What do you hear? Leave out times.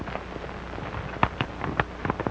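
Gunfire in a shootout.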